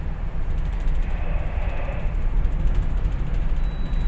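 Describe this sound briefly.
Steady rumble and rattling vibration aboard a bulk carrier underway in a rough sea, with wind buffeting the microphone.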